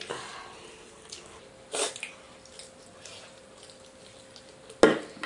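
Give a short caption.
Close-up eating sounds of people eating mutton biryani by hand: wet mouth smacks and slurps while chewing meat and rice.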